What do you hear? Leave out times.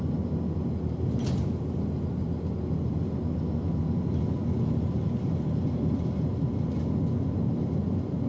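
Van Hool NewA360 city bus heard from inside the cabin while driving at speed: a steady low engine and road rumble.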